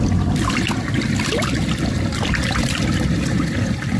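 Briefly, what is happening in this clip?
Water trickling and splashing as a gutted red pomfret is rinsed by hand in a shallow stream.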